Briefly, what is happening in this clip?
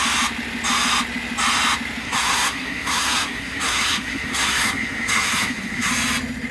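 DAF food waste truck tipping its body to empty the load.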